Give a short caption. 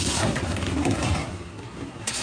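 Mercedes Econic refuse truck with a Faun Variopress body running with a steady hum while its Zoeller lifters tip wheelie bins into the hopper.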